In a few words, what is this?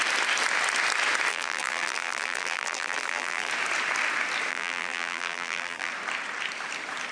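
applause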